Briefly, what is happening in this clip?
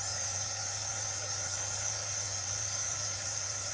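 Myford lathe running steadily while it turns down a metal shaft.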